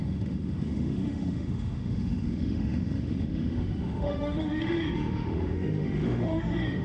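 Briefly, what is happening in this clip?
Motorcycle engines running on a dirt race track, with a steady low rumble throughout.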